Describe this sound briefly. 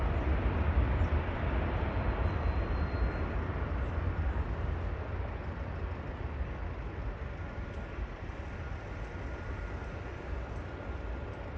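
Wind rumbling on the microphone over the engine noise of a jet airliner that has just landed.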